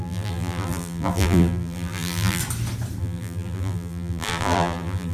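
Soft knocks and shuffling, then one loud door bang about three-quarters of the way through, over a steady low hum.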